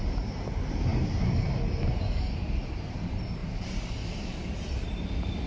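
City street traffic: vans driving past close by, and an electric tram rolling through the junction on curved track. Faint high squeals from the tram's wheels come near the start and again about three and a half seconds in.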